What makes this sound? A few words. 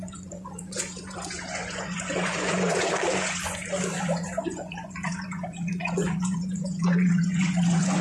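waves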